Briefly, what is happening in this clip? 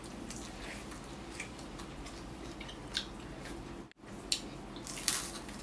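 Close-mic eating sounds: crunching and chewing of crisp fried chicken, with wet mouth smacks and finger-licking, as scattered short clicks and crackles over a faint steady hum.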